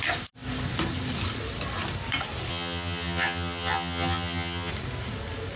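Sliced onions, garlic and curry leaves frying gently in oil with a low sizzle while a metal spoon stirs them, scraping the pan and giving a few sharp clicks against its side.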